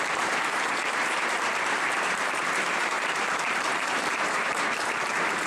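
An audience applauding: many people clapping steadily and densely after a lecture.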